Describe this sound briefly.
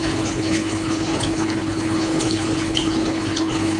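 A steady low hum, with faint scattered soft clicks of fingers working rice and fish by hand.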